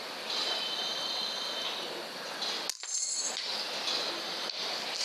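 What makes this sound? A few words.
air rifle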